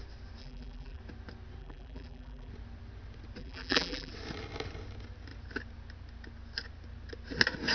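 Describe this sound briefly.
Hands handling and opening a cardboard figure box.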